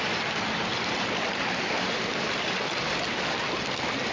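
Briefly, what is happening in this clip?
Small waves washing and sloshing against granite jetty boulders, a steady wash of water.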